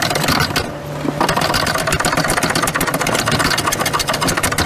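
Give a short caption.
Metal clamps being handled and tightened: scattered clicks and knocks over a low steady hum.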